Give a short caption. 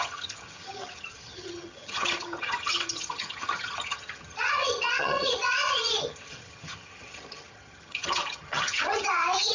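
Bath water splashing and dripping as a baby is washed by hand in an infant bath seat.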